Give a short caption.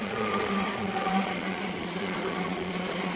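A train passing.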